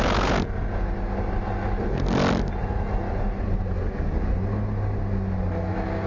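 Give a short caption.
Race car engine at speed, heard from inside the cockpit, with its note stepping up and down as the car shifts and lifts.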